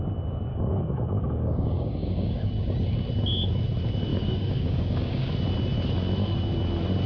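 Kawasaki SX-R 1500 stand-up jet ski's four-cylinder four-stroke engine running hard under load, a steady heavy drone with water and hull noise.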